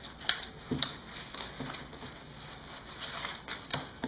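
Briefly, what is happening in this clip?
A large burdock leaf being folded by hand around pork ribs: soft rustling and crackling of the leaf.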